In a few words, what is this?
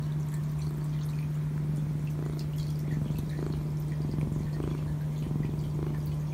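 cat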